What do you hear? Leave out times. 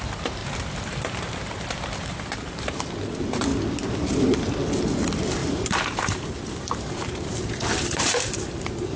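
Wood being worked for a fire.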